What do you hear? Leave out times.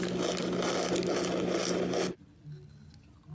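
Close-up biting and crunching of a hard, chalky white chunk.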